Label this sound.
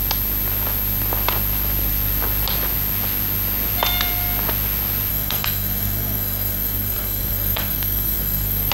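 clicks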